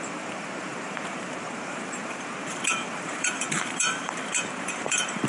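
A cowbell clanking irregularly as it is carried along, a handful of short metallic clinks with a brief ringing tone starting about two and a half seconds in, over a faint steady background hiss.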